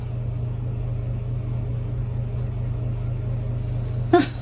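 Steady low hum, with one short sharp sound and a brief hiss near the end.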